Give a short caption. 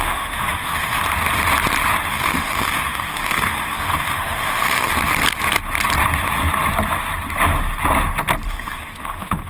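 Water rushing and splashing along the bow of a Carbonology Atom surf ski as it is paddled through small waves, heard close up from a camera on the deck.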